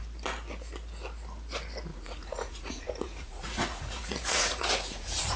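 Close-miked eating: a person chewing with wet mouth clicks and smacks, then biting and chewing into a soft pita wrap, louder and crunchier from about three and a half seconds in.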